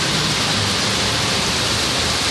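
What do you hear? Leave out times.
Heavy rain pouring onto a wet street, a dense steady hiss of drops hitting the water on the road.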